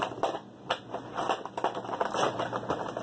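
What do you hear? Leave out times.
King crab leg shells being cracked and snapped apart by hand.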